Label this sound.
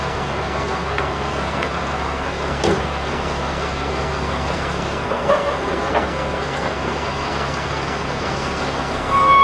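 truck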